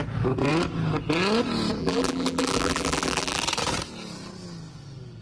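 A car engine revved hard in a quick series of throttle blips, each rising sharply in pitch, with sharp cracks among them. It cuts off about three and a half seconds in and dies away over the next second and a half.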